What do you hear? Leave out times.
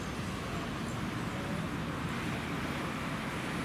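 Road traffic on a city street: cars driving past, a steady wash of engine and tyre noise.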